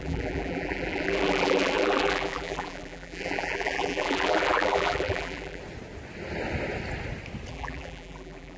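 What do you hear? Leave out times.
Small, gentle waves lapping and washing up onto a sandy beach.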